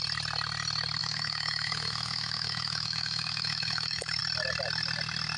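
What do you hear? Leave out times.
Distant tractor engine running steadily as it pulls a rotary tiller through a field, with a steady high hiss above it.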